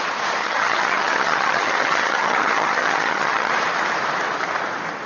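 Seated assembly members applauding together. The clapping swells in quickly, holds steady, then dies away near the end.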